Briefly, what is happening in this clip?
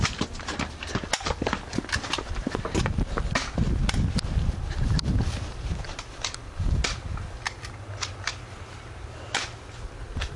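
Irregular string of sharp gunshot-like cracks from toy guns firing, many in quick succession.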